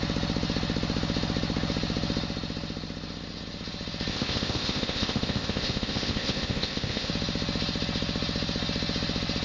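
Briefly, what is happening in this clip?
Stationary single-cylinder diesel engine running steadily and driving a bench circular-saw blade, which whines as it rips a coconut-wood log into a beam.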